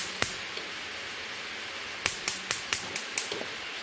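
Gas stove burner igniter clicking in two quick runs, about four to five sharp ticks a second: three ticks at the start, then a longer run of about seven from a little after two seconds in, as the burner is being lit.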